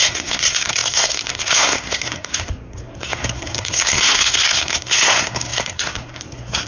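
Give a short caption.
Plastic wrappers of baseball trading-card packs crinkling and tearing as they are ripped open and handled. The crinkling comes in repeated bouts separated by short pauses.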